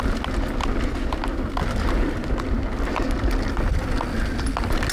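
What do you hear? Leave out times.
Cannondale Claymore mountain bike descending a dirt trail: tyres rumbling over the ground, wind buffeting the handlebar-mounted camera, and frequent sharp clacks and rattles from the bike over bumps.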